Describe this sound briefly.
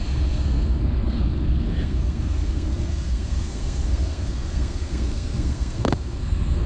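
Running noise of the Vande Bharat Express heard from inside a coach: a steady low rumble of wheels on rail.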